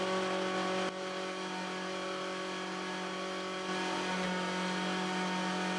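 External electric fuel pump running with a loud, steady whine at one constant pitch. It drops in level about a second in and rises again near four seconds.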